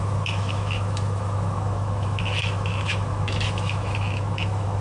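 Waxed thread being looped and drawn into a knot with a needle: short, faint scratchy rustles of thread over a steady low hum.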